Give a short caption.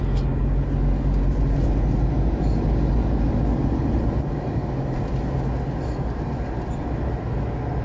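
Car engine and road noise heard from inside the cabin while driving, a steady low drone.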